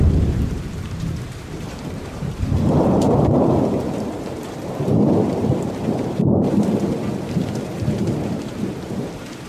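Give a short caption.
Steady rain with rolling thunder, the rumbles rising and fading again and again.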